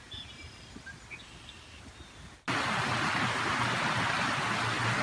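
A few faint bird chirps in quiet woods. Then, about halfway through, an abrupt cut to the loud, steady rush of a small creek cascading over a low waterfall.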